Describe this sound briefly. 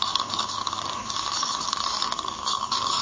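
Dental implant surgical motor driving a contra-angle handpiece in the jawbone.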